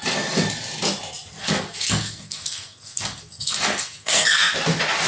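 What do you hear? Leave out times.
A cardboard shipping box being torn open by hand: packing tape ripping and cardboard flaps being pulled back in a series of rough scraping bursts.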